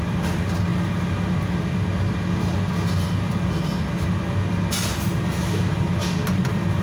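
Shredded cabbage tipped from a stainless steel bowl into a large stainless steel basin: a rustling pour with a few light metal clinks, loudest a little past halfway. A steady low mechanical hum is there the whole time.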